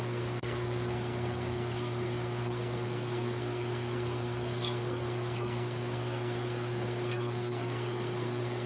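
A steady low hum that briefly drops out under a second in. A faint high chirp sounds about halfway through, and a short, sharper high squeak comes near the end.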